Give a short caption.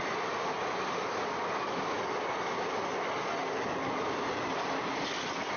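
An Indian Railways electric locomotive sounds a horn blast.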